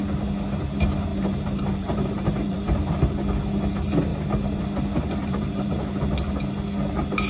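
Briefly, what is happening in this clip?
Samsung front-loading washing machine tumbling its wet load during the prewash: the drum motor hums steadily as the laundry turns.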